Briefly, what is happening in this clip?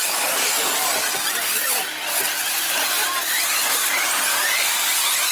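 Several radio-controlled short course trucks with electric motors racing on a dirt track: the high whine of their motors rising and falling as they speed up and slow down, over a hiss of tyres on dirt.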